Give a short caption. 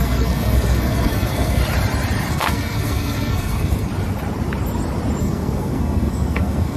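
The 660 cc petrol engine of a 1994 Suzuki Carry 4x4 mini truck running at low speed as the truck creeps forward, a steady low rumble.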